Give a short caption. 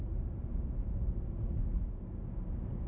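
Car driving at a steady speed: a constant low rumble of engine and tyre noise, with a few faint light ticks.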